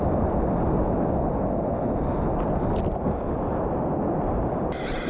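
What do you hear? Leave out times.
Loud, steady rush of whitewater rapids around a kayak, heard through a helmet camera with wind on its microphone.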